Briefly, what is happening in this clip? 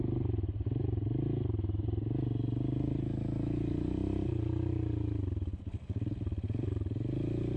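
Honda XR200's air-cooled single-cylinder four-stroke engine running at low speed under a light throttle, heard from on board the bike.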